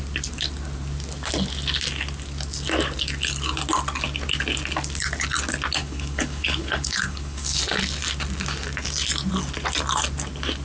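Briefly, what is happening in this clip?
Close-up biting and chewing of a crisp, berry-coated croffle: many sharp crunches and crackles with chewing between them, over a steady low hum.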